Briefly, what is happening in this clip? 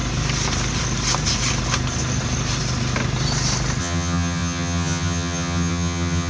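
A vehicle's engine idling steadily with a low, even hum.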